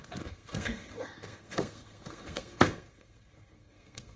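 Cardboard shipping box shaken upside down and knocked about, giving a run of hollow knocks and rustles, with one sharp, loud knock about three seconds in.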